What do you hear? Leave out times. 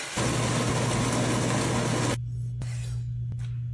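Chicken sizzling as it goes into a hot stainless-steel pan.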